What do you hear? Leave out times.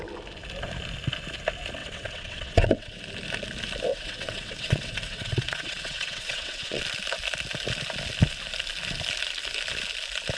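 Underwater sound through the camera housing.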